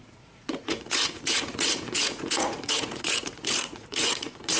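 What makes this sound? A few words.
ratchet wrench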